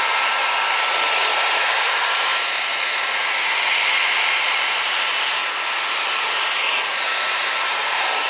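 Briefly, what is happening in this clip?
Heat gun switched on and blowing steadily, its fan whine rising as it spins up, used to warm the scooter tyre's rubber and soften it.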